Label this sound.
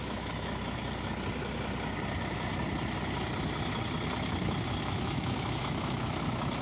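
truck engine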